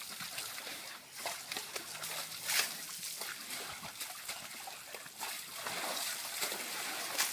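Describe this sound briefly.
Baby elephants dipping their trunks in a water trough and splashing.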